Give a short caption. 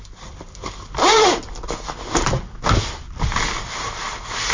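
Gloved hands handling a tactical winter jacket's nylon membrane shell and quilted insulated lining: the fabric rustles and crinkles in irregular bursts, with zippers worked now and then.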